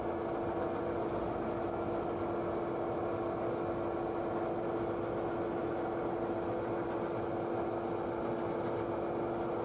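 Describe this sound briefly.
Diesel engine of a passing coastal sand-carrying ship: a steady low drone with a constant hum.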